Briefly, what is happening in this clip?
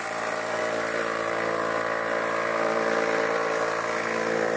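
Industrial drum wood chipper running steadily with a loud machine hum, chipping wood scraps as they are fed in on its conveyor.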